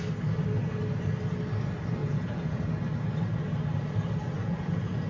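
Steady low hum with a faint hiss from a reef aquarium's pumps and water circulation.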